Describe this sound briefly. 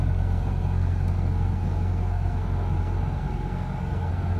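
Diesel engines of two rice combine harvesters running steadily under load: a Kubota combine (the 105) straining to tow a 93 combine that is bogged down in paddy mud and won't come free.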